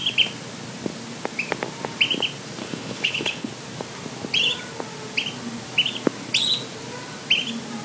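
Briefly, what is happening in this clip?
A duckling peeping.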